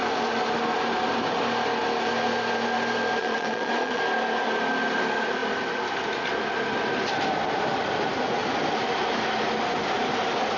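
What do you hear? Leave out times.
Scooter engine running steadily with tyre and road noise inside a tunnel.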